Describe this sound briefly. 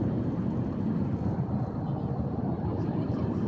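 Wheels of a 15-inch-gauge miniature park railway train rumbling steadily on the rails, heard from an open passenger car.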